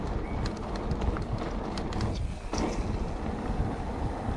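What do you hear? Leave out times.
Calibre Triple B mountain bike rolling along a gravel path: steady tyre noise with scattered small clicks and rattles, under low wind buffeting on the action camera's microphone.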